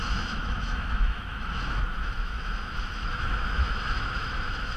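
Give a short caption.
Skis sliding over snow with a steady hiss, and wind rumbling on the microphone.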